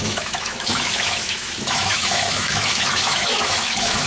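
Kitchen tap running into a stainless steel bowl while lettuce leaves are swished and rubbed in the water, which splashes steadily.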